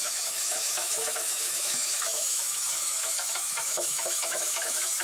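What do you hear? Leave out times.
Tap water running into a sink while a bristle brush scrubs the plastic housing of an AquaClear hang-on-back aquarium filter. The water makes a steady hiss, with irregular scrapes and small knocks of the brush and housing on top.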